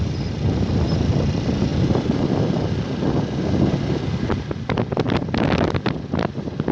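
Wind rushing over the microphone over the low rumble of a vehicle moving along a dirt road. From about four and a half seconds in there is a run of sharp clicks.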